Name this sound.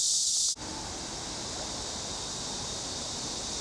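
insects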